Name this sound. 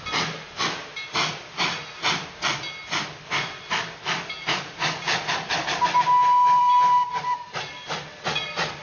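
steam locomotive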